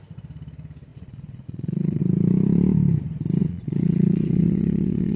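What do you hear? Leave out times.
Dirt bike engine running and revving as it rides around. It grows loud and fades away again several times as the bike comes near and moves off.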